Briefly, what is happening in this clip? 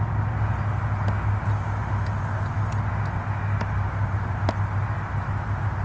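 Steady low hum of an idling vehicle engine, with a few light clicks and knocks.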